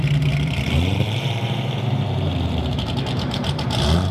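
V8 engine of a C6 Chevrolet Corvette running at low speed as the car rolls away, with a short rev about a second in and another near the end.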